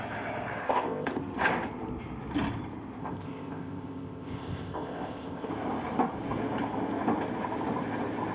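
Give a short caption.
Truck-mounted borewell drilling rig's engine running steadily, with intermittent metallic clanks from the drill rods and tools.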